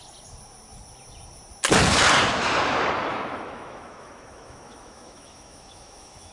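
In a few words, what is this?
rifle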